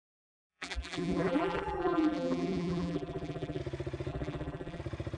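Motorcycle engine revved once, its pitch rising quickly and then falling back, settling into a steady pulsing idle that cuts off suddenly near the end.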